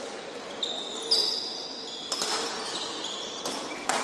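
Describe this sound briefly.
Badminton rally.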